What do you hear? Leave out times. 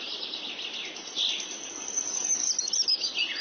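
Tractor engine running with a fast, even chugging.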